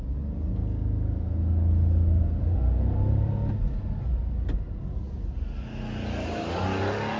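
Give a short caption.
Small three-cylinder engine of a 1998 Daihatsu Hijet kei truck running and revving, its pitch rising and falling in sweeps.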